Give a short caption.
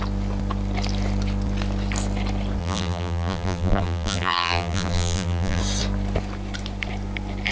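Close-up eating sounds of a person chewing and biting a hand-eaten meal of pork curry and rice: irregular crunches, wet mouth clicks and smacks. A steady low electrical hum runs underneath.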